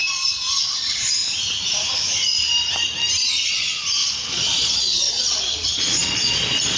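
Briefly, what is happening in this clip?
Many birds chirping and twittering together in a dense, high-pitched chorus.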